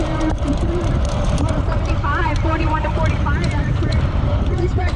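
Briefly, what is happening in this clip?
Steady rush of wind over the microphone of a rider-mounted camera, mixed with tyre noise, as a BMX bike rolls along a dirt race track.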